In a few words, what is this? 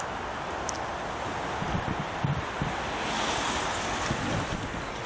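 wind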